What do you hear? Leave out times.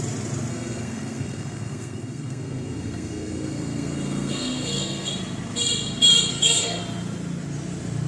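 A motor vehicle's engine running steadily.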